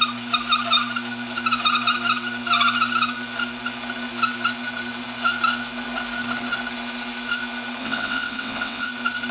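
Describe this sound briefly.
Taig mini lathe running with a steady motor hum while the feed is paused to let a stringy chip break.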